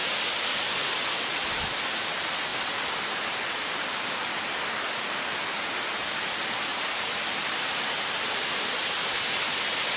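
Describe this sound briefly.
A tall waterfall pouring down a rock face, heard close to its spray as a steady, unbroken hiss of falling water.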